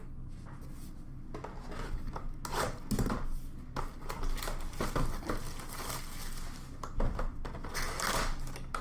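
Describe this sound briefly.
A cardboard hockey trading-card box being opened and its card packs torn open: irregular crinkling and tearing of wrappers and cardboard.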